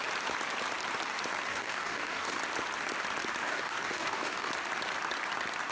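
A large theatre audience applauding, many hands clapping together in a steady, unbroken wave.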